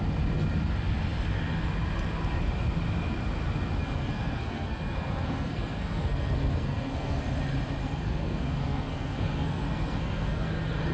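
Bicycle riding along a concrete footpath: steady tyre rumble and wind buffeting the microphone, with a few sharp clicks near the end.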